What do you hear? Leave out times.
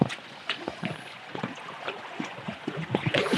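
River water sloshing and splashing around a landing net held in the current, with scattered low knocks.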